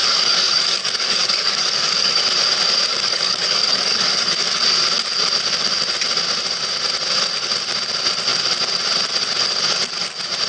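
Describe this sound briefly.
Steady running noise of a car being driven, heard from inside the cabin: a constant hiss with a steady high-pitched whine over it.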